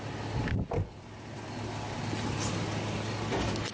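A car door shuts with a thud about a second in, then the car's engine runs steadily and grows louder as the car pulls away.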